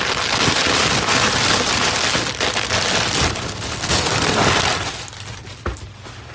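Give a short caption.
Clear plastic packaging crinkling as it is handled and pulled open.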